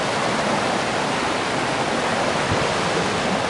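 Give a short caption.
Rocky mountain stream flowing over boulders in small cascades: a steady, even rush of water.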